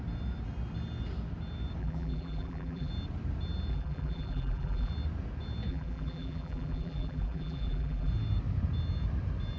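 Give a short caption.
Sumitomo SH250-6 excavator's diesel engine running under hydraulic load as it digs and swings.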